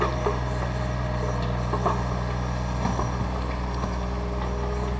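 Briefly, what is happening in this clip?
Takeuchi TB235 mini excavator's diesel engine running steadily as the machine works its way down a steep dirt trail, with scattered clanks and knocks.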